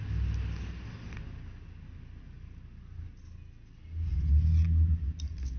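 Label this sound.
rumble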